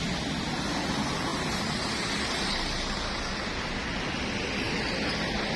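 Mercedes-Benz intercity coach pulling away and passing close by: a loud, steady rush of engine and tyre noise.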